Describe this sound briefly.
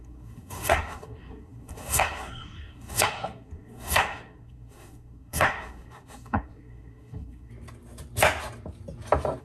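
Kitchen knife slicing peeled potatoes into rounds on a wooden cutting board.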